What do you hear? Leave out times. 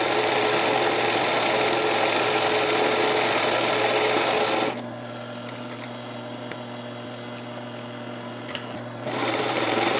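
Singer 20U-type industrial zig-zag sewing machine stitching a satin-stitch edge around fabric appliqué, running steadily at speed.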